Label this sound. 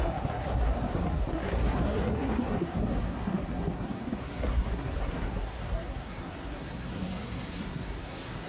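thunderstorm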